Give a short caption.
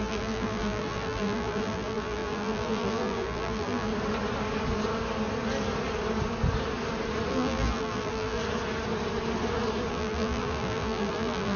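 Honeybees buzzing at a busy hive entrance: a steady, wavering drone of many foragers flying in and out.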